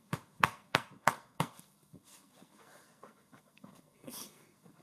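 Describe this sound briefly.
Golden retriever panting during rough play.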